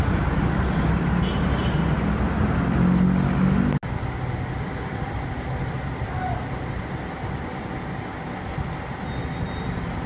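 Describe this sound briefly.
Diesel bus engines running in a bus terminal yard.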